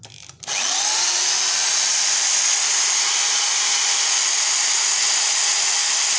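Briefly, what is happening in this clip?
Budget electric hammer drill switched on.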